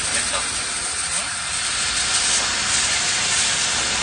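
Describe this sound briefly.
Steady hiss of food sizzling at a street-food stall.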